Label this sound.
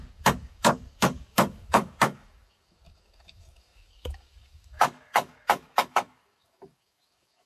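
chopping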